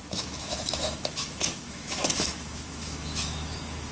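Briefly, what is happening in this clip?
A smartphone's cardboard box and paper inserts handled during unboxing: irregular rustling and scraping, with sharp clicks and taps as the lid, leaflet and phone are moved.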